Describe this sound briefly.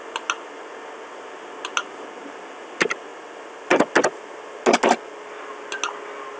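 Computer mouse and keyboard clicking.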